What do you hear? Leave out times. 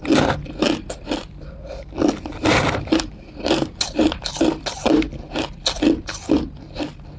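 Hard crunches of a person biting and chewing frosty chunks of ice, called buckwheat chunks, close to the microphone. The crunches come in a steady run of sharp cracks.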